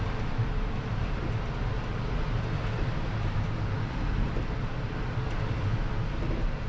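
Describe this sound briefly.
John Deere 6155R tractor's six-cylinder diesel engine running steadily, heard from inside the cab as a continuous low drone.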